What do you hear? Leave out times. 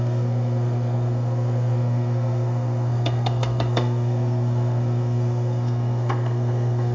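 Steady low electrical hum from a kitchen appliance, unchanging throughout.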